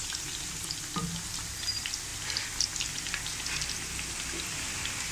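Besan-battered vegetable pakoras (eggplant slices, green chillies, cauliflower) sizzling gently in oil in a karahi turned down to a low flame, a steady hiss with scattered small crackles.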